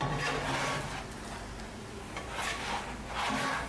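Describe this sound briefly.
Plastic spatula scraping and rubbing against a nonstick frying pan as it is worked under a cooking pita bread, in three short rasping bursts.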